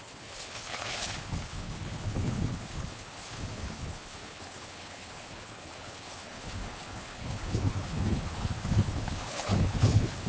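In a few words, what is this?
wind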